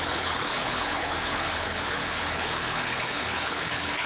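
Cooking liquid from boiled mutton and onions pouring through a strainer, a steady splashing pour that gradually eases off, over a faint low hum.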